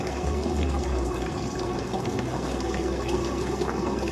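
Water running steadily through a small tabletop flow channel, an even rushing noise with a low hum underneath.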